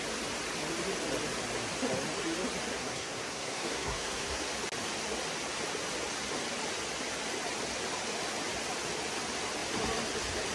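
Steady rush of water from a waterfall and stream, with faint voices in the background at times.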